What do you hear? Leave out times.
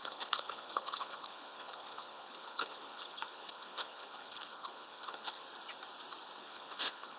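Finches pecking at a mesh peanut feeder and cracking seed.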